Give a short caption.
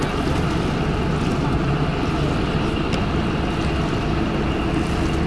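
Steady, even drone of a river tug's engine running across the water.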